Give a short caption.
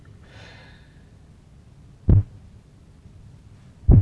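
A woman's breathy sighs and a short vocal sound, without words.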